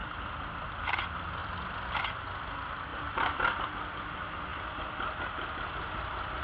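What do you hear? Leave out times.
Engines of a line of vintage farm tractors, a Farmall and John Deeres among them, running steadily at low speed as they drive past one after another. A few sharp clicks are heard on top.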